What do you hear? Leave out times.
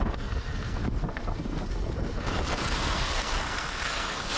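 Wind buffeting the microphone.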